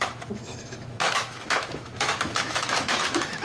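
Rapid, irregular clicking and clattering of two lacrosse helmets' metal facemasks knocking and scraping together. It begins about a second in and runs in quick clusters of clicks.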